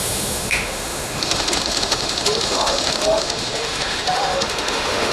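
A single sharp finger snap about half a second in. Then a faint, fast, evenly pulsing high buzz fades in, with faint wavering tones beneath it.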